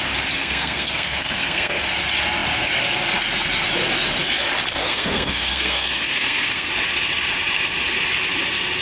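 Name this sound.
ambience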